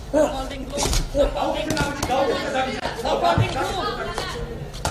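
Voices calling out in a large hall, over a series of sharp, irregular slaps of boxing gloves landing as two boxers trade punches at close range.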